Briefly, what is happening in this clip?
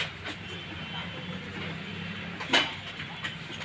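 Light metal clinks from handling a car starter motor's end cap and bolts.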